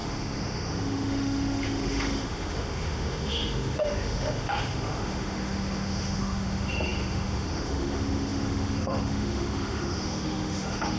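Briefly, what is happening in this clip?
Insects chirring in a steady high drone, with a few sharp clicks.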